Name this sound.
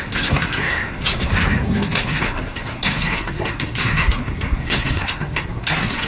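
hand pump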